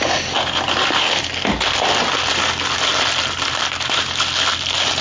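A small cardboard blind box being opened and the foil bag inside crinkling as it is pulled out and handled, with many short sharp crackles.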